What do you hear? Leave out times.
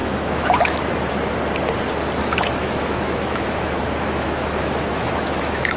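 Swimming-pool water lapping with a few small splashes.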